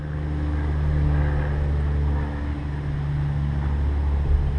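An engine running steadily: a low drone with a hum of several steady tones that grows a little louder over the first second.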